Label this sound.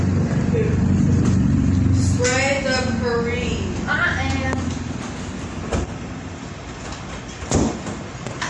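car engine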